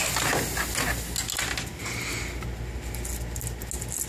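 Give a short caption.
Small plastic clicks and rattles as AA batteries and the battery cover are handled and fitted into the battery compartment of a Casio ClassPad II graphing calculator, with bursts of plastic rustling in between.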